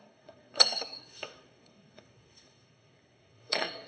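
Steel spanner wrench clinking against the ER32 collet nut of a CNC router tool holder held in its tightening fixture, as the nut is loosened. A few short metallic clinks with a brief ring, about a second in and again near the end.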